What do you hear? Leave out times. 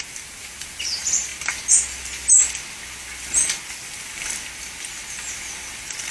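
Small garden birds giving a series of short, very high-pitched chirps.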